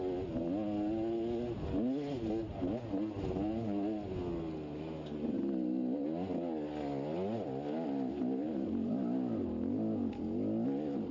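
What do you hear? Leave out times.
Dirt bike engine revving up and down under load on a steep, rocky climb, its pitch rising and falling constantly as the throttle is worked.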